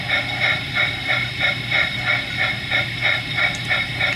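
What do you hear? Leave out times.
Sound-equipped HO-scale model steam locomotive working.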